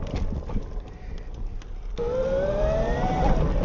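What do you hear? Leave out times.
Bafang BBSHD mid-drive electric motor whining under power.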